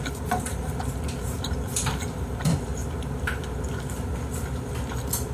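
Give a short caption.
A person eating rice and braised chicken with chopsticks: quiet chewing and mouth sounds, with a dozen or so small, sharp clicks scattered through.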